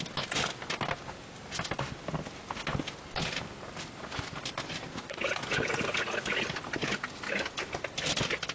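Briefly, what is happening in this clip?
Scattered sharp clicks and taps of fingers and fingernails working at the edge of a MacBook Pro's aluminium bottom case to pry it off.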